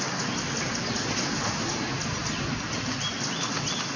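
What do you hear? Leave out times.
Outdoor natural ambience: a steady high, rapidly pulsing insect trill.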